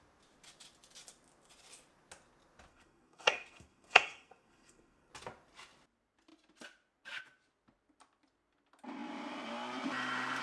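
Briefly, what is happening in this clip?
A knife cutting watermelon on a wooden cutting board: scattered knocks and scrapes of the blade through the rind and onto the board.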